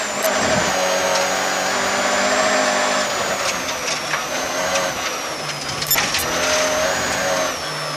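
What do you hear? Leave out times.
Volvo 240 rally car's engine under hard throttle, heard from inside the cabin, its note jumping at each gear change, with gravel stones knocking against the car's underside.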